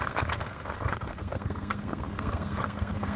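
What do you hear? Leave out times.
Sea Ray motorboat's engine running steadily under way, the hull pushing through choppy water.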